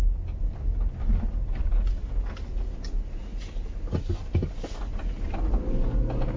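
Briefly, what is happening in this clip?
A car driving, with a steady low rumble of engine and tyres on the road and a few knocks.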